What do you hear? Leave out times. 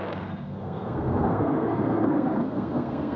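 Lockheed Martin F-35A's Pratt & Whitney F135 turbofan running as the fighter flies a demonstration pass.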